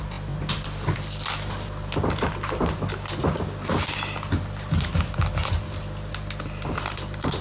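Foil Pokémon booster pack wrapper crinkling and crackling in irregular sharp clicks as it is picked at and torn open by hand.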